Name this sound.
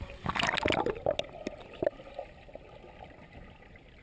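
water splash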